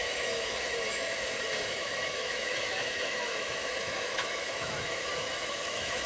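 Steam locomotive letting off a steady, even hiss of steam as it draws slowly up to a crossing.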